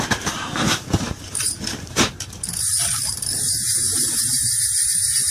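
Ice-fishing reel: irregular clicking and handling for the first couple of seconds, then, from about two and a half seconds in, the drag giving out a steady, high-pitched buzz as a big lake trout pulls line off through the ice hole.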